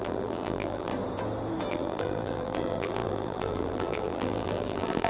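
Insects singing in a steady, high-pitched drone over the rush of a fast-flowing river.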